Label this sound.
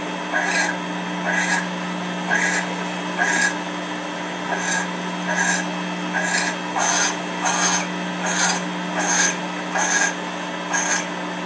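barn owl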